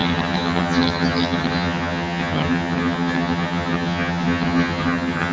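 LMS Black 5 steam locomotive 45212 heard approaching in the distance while working up Parkstone bank: a steady low rumble that slowly grows louder.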